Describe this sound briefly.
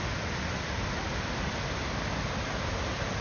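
Steady rush of water cascading down the granite walls of a 9/11 Memorial reflecting pool.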